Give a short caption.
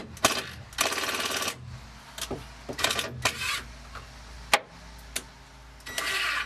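Cordless drill-driver driving screws into pine wall cleats in two short runs.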